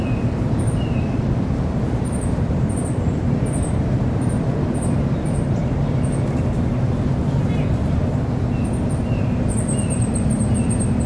A recording taken from a small wooden platform with a bench that overlooks the Chattahoochee. The water is so still that it's completely inaudible. Traffic from the nearby road is heard, as is the human activity emanating from riverside park. Some wildlife also made it into the recording, including a cardinal that nearly clipped my preamps with its chirp.
[Tascam Dr-100mkiii w/ Primo EM-272 omni mics, 120hz low cut engaged]
28 June, ~16:00